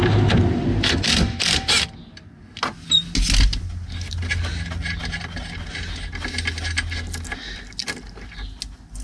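A cordless impact wrench runs for about two seconds on a bolt, with a motor hum and several sharp knocks. Small metallic clicks and rattles follow as the loosened stop bolt on the backhoe's pilot control pedestal is turned out by hand.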